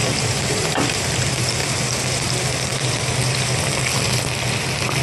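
Fish pieces frying in oil in a pan: a faint steady sizzle with scattered small crackles, and one sharp click about half a second in.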